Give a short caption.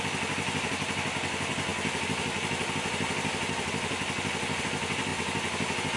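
1991 Suzuki GS400E's 400cc air-cooled four-stroke parallel twin idling steadily during warm-up, through a one-off stainless steel muffler. Four short throttle blips, each falling back to idle.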